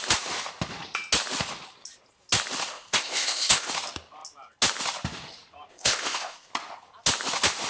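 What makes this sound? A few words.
pistol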